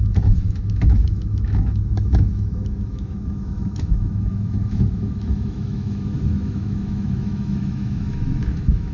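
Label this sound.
hum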